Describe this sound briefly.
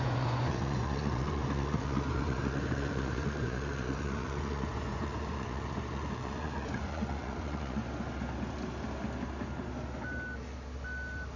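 Heavy diesel earthmoving machinery, a Komatsu D61EX bulldozer on the job, running steadily under varying load.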